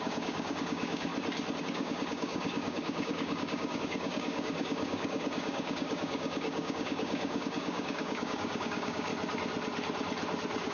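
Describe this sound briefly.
Small stationary engine running steadily, driving a rice huller by a flat belt, with the huller grinding paddy as it is fed in through the hopper.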